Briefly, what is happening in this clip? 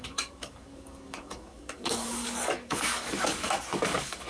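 A plastic Cricut cutting mat and glitter iron-on vinyl being handled: hands smooth the sheet and push the mat under the Cricut Maker's rollers.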